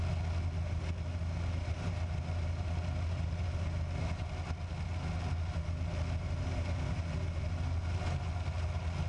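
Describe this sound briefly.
Kitfox light aircraft's engine and propeller droning steadily in flight, heard from a camera outside the cabin with wind rushing past. The pitch and level hold constant, with no change in power.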